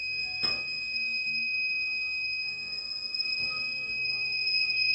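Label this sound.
buzzer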